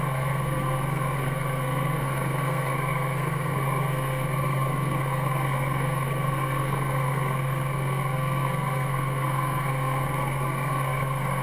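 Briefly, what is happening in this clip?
Helicopter engine and main rotor running at a steady drone with a strong low hum, picked up close by a camera mounted on the outside of the fuselage beside the skid.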